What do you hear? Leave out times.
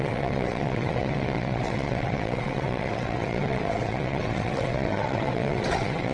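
Steady mechanical drone of a commercial kitchen, with a few faint crackles of cling film as apples are wrapped by hand.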